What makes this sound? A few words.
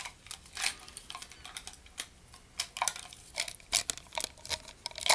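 handling noise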